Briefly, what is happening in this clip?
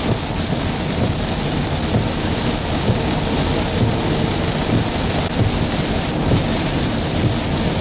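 Heavy rain pouring down, a dense steady hiss.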